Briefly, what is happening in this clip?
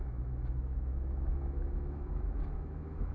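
Car driving through town, heard from inside the cabin.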